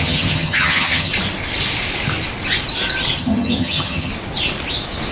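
A brief loud rush of noise at the start, then faint, short bird chirps over a quiet outdoor background.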